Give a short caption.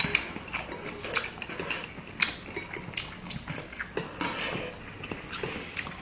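Tableware clinking at a meal of ramen: metal chopsticks and tongs tapping against ceramic bowls and a pot in many small, irregular clicks, with a few louder stretches of eating noise.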